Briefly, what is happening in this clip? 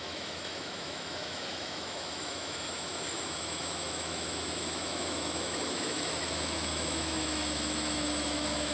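Truck engines running under load as trucks work up a steep, rough climb, with a horn tooting.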